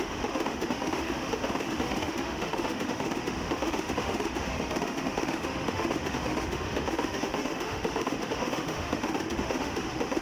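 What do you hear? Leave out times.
Diesel locomotive of a container freight train approaching.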